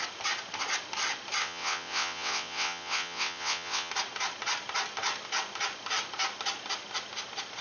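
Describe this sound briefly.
Soft chalk scratching on a chalkboard in short strokes: irregular clusters of quick scratches.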